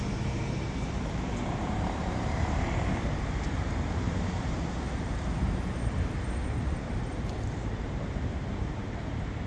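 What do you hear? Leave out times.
Steady city road traffic: a continuous rush of cars passing on a nearby boulevard.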